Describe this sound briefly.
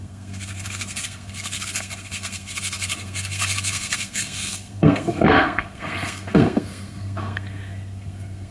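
Seasoning shaken from a shaker onto a salmon fillet on a plate, a fine rapid rattle of granules.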